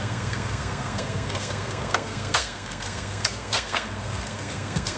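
Top cover panel of a Thermex IBL 15 O water heater being worked loose and lifted off by hand: a handful of sharp clicks and snaps, the loudest about two and a half seconds in, over a steady low hum.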